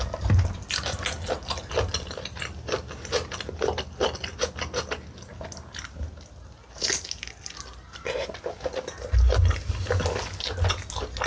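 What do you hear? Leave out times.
Close-miked chewing of a mouthful of spicy webfoot octopus and rice, with many small wet mouth clicks and smacks. There are occasional clinks of a spoon and chopsticks against the plate.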